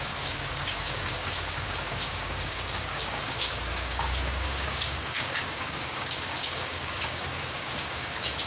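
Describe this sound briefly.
Steady rain falling on paving: an even hiss dotted with many separate drop ticks and splashes.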